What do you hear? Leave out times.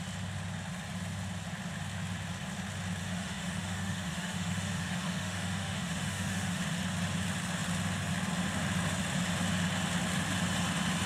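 Kubota DC70 Plus rice combine harvester running and cutting rice: a steady diesel engine drone with the clatter of the header and threshing machinery, growing gradually louder.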